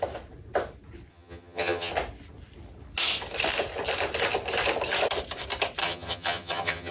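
Socket ratchet clicking as a motorcycle frame-rail bolt is unscrewed. A few separate clicks come first, then a sharp metallic click about three seconds in, then rapid ratcheting for about four seconds.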